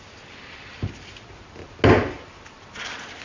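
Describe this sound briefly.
Small clicks and rubbing of nitrile-gloved hands fitting new O-rings and a plastic cap onto a fuel injector.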